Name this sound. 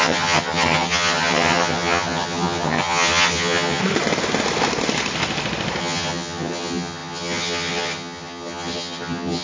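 airsoft gun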